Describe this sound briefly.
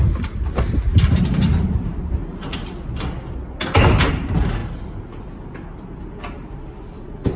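A front door being opened and shut.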